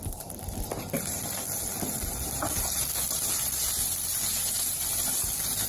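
Diced kielbasa sizzling in hot olive oil in a skillet as its fat starts to render, the sizzle growing louder from about two and a half seconds in. A sharp knock near the start and a few light clicks come as a spatula stirs the pieces against the pan.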